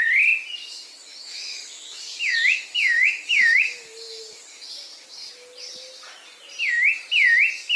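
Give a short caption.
Pale-breasted thrush singing.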